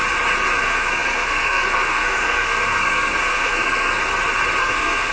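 Steady hiss of band noise from a six-metre amateur radio receiver in upper-sideband mode, heard between transmissions with no station talking. It is even and unbroken, cut off sharply above the voice range.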